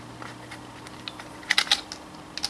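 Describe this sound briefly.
Scattered light clicks and taps of small parts being handled as a stepper-motor driver is put back together.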